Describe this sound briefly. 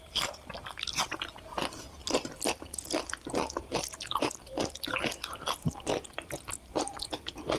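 Close-miked eating: chewing of rice and squid roast, mixed with the wet squishing and clicking of fingers mixing rice into gravy on a plate. Dense, irregular crackles and clicks run throughout.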